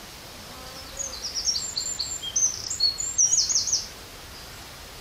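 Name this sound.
bird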